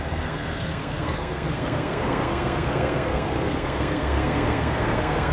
Xingzhu St., East Dist., Hsinchu City - Railways
In the railway level road, Traffic sound, Train traveling through
Zoom H2n MS+XY